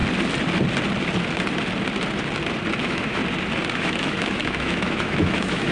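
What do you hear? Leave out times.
Heavy downpour of rain falling steadily.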